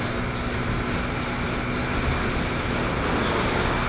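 Motorcycle riding at steady speed: a constant rush of wind over the microphone, with the engine's low hum underneath.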